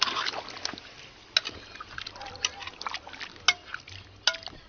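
A pot of stew bubbling and sloshing, with irregular liquid pops and small clicks.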